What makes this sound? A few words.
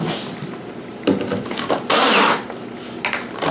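drill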